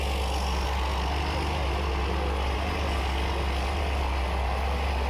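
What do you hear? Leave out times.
Single-engine jump plane's engine and propeller running steadily at idle, a loud constant drone with a strong low hum.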